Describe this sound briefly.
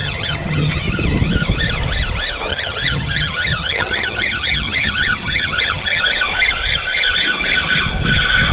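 Spinning reel being cranked steadily during a retrieve.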